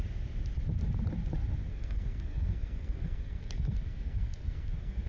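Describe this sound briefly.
Wind buffeting the camera microphone: a steady low rumble, with scattered light clicks and knocks.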